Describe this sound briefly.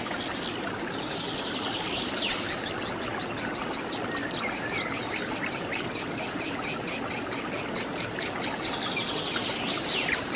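Birds singing in rapid, repeated high trills and chirps over the steady rush of a shallow stream running over rocks.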